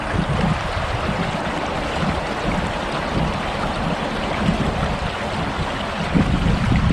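Steady rushing of a small, shallow trout stream, with irregular low rumbles and buffets on the microphone that are strongest near the end.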